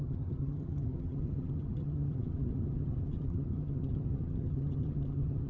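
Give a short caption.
Steady low road and tyre noise inside a moving car's cabin, with a faint steady hum underneath.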